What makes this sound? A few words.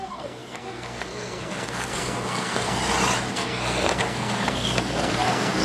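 RC car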